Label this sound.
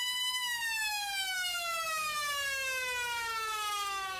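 siren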